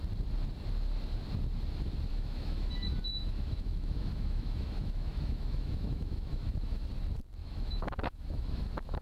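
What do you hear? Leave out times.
Wind buffeting the microphone on a moving ferry, over the steady low rumble of the ferry's engine.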